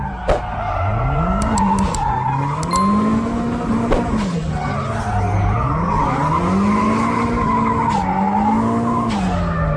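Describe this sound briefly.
Drift car's engine revving up and dropping back again and again as the throttle is worked through a drift.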